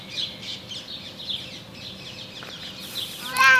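Birds chirping steadily in the trees. Near the end comes a single loud, high-pitched cry that rises and then falls.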